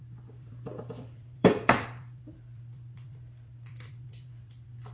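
Eggs being cracked into a stainless steel stand-mixer bowl: two sharp knocks of shell close together about two seconds in, then a few faint ticks as the shell is pulled apart.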